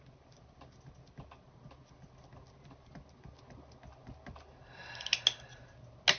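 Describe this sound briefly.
Light, quick tapping of a small ink pad dabbed onto a stamp.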